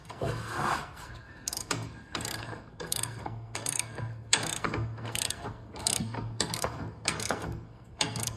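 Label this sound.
ratchet wrench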